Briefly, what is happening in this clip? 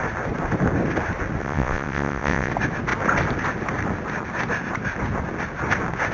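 Wind rushing over the camera microphone during a fast ride on horseback.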